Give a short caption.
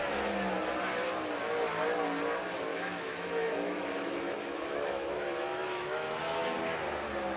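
Winged sprint car V8 engine running hard around a dirt oval, its pitch repeatedly rising and falling as it accelerates and backs off through the laps.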